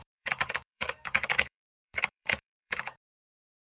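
Computer keyboard keys being typed in several quick runs of clicking keystrokes, stopping a little after three seconds in.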